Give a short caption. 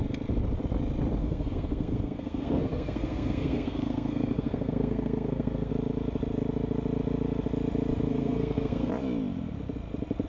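Motocross bike engine running and revving as the bike rides over rough grassy ground, heard from a camera mounted on the bike, with some clattering.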